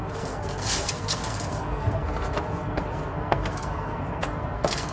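Raw, oiled chicken pieces being placed by hand into a baking tray: soft wet handling rustles and a few light clicks and knocks against the tray, scattered and irregular, the sharpest about two, three and a half and five seconds in.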